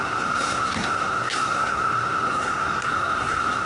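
A few sharp clicks from handling a tree-saddle platform's strap and cam buckle on the trunk: two about a second in, half a second apart, and a fainter one later. Under them runs a steady, high insect drone.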